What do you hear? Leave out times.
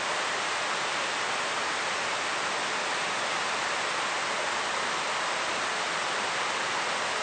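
Waterfall: water cascading over a broad, low rock ledge, a steady, unbroken rushing.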